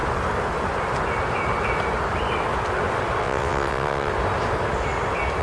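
A small bird calling a quick series of about four short, high notes about half a second in, and the same series again near the end, over a steady rushing background noise.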